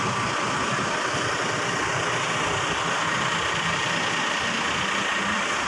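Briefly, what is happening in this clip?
Large diesel buses idling nearby, a steady engine rumble with no break.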